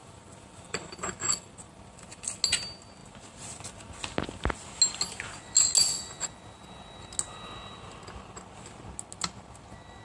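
Small metal parts of a manual nameplate marking machine clicking and clinking as its character wheel and marking head are handled and fitted by hand, with a few short metallic tings; the loudest two clinks come close together about five and a half seconds in.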